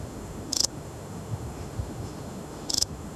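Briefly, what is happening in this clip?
Balearic saddle bush-cricket (Parasteropleurus balearicus) stridulating.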